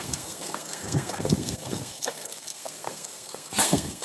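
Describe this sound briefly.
Footsteps crunching along a bark-chip path at walking pace.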